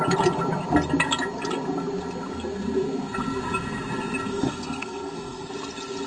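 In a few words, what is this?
air bubbles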